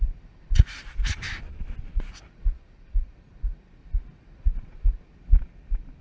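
Rhythmic low thumps, about two a second, of handling noise on a body-worn action camera as the fisherman moves, with a few short rushes of noise about half a second in.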